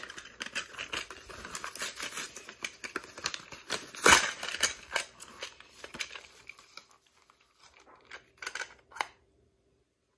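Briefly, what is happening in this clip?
Hands tearing and crinkling packaging while unboxing.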